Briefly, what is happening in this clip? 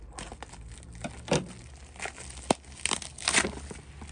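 Plastic courier mailer and bubble wrap being torn open and crumpled by hand.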